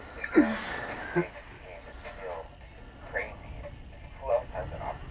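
Brief, low, broken bits of men's speech with pauses between them, and a short click about a second in.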